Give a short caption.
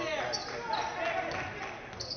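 A basketball being dribbled and bounced on a hardwood gym floor during live play, mixed with the voices of players and spectators.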